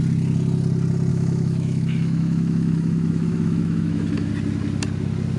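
BMW E90 3 Series sedan's inline-six engine idling steadily, heard at its dual exhaust tips.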